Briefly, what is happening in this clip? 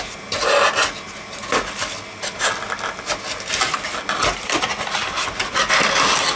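Irregular rustling, scraping and knocking of a cardboard box and an Intel stock CPU cooler being handled as the cooler is fitted into the box and the flaps are folded.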